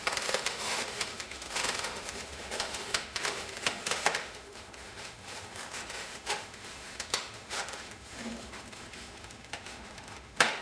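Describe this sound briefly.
Latex balloons rubbing and squeaking against each other and against hands as a stuffed clear balloon with a red heart balloon inside is handled and tied.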